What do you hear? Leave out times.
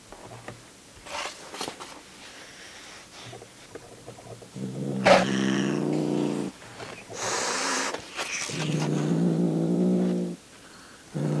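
A cat growling in three long, low, drawn-out growls.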